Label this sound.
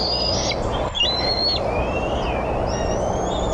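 songbird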